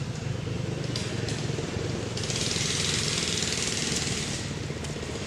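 A steady low engine drone with a fast, even pulse, and a high hiss joining in for about two seconds midway.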